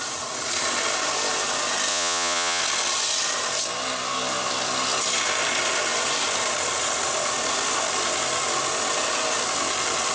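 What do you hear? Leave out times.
Central Machinery belt sander running while a high-carbon steel tanto blade is pressed against the moving abrasive belt, a steady grinding hiss over the machine's hum.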